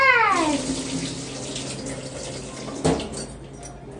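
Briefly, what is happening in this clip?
Kitchen tap running into a steel pot of rice at the sink as the rice is rinsed, with a few sharp knocks of the pot.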